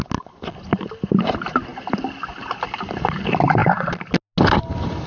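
Underwater pool sound picked up by a submerged camera: muffled, irregular bubbling clicks and knocks of moving water, with a brief dropout and a louder burst near the end.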